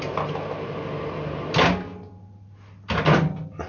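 Microwave oven running with a steady hum that stops with a sharp click a little before halfway. A louder knock and clatter follows about a second later, then a small click.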